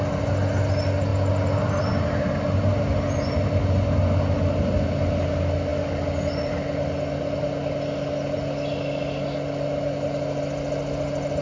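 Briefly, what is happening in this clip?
Steady hum with a few constant tones from a single-cup electric coffee maker brewing, powered through a 750-watt power inverter that it runs near its limit.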